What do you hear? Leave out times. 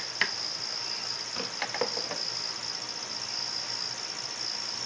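A mallet tapping a plastic cooling fan onto the rear shaft of an electric motor.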